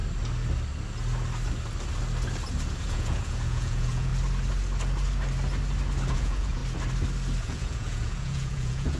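Wind rumbling on the microphone over a steady rush of surf.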